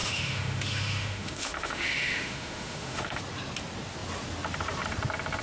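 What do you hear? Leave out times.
Climbing perch being scaled and cut on an upright boti blade.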